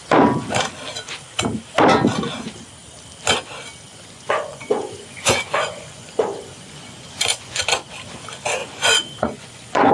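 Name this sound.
cooking utensils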